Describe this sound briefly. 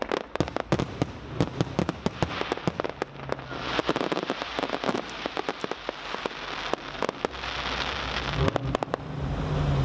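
Aerial fireworks display: a rapid, continuous run of bangs and pops from shells bursting overhead. Several times a dense crackling hiss swells up.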